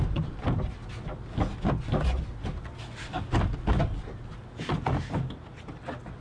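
Hard plastic trunk side trim panel being pulled and worked loose by hand, giving an irregular string of knocks, clicks and rattles, loudest at the start and about three and a half seconds in.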